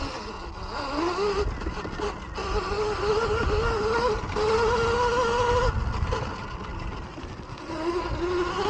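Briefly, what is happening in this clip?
Sur-Ron Light Bee electric dirt bike being ridden over a dirt trail: the electric motor's whine rises and falls in pitch again and again with the throttle, over a steady rush of tyre and wind noise.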